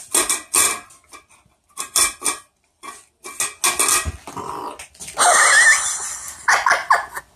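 Yorkshire terrier licking and nosing an empty stainless steel bowl in a metal stand, the bowl clinking and scraping against the stand in short bursts, with a longer grating scrape a little past halfway.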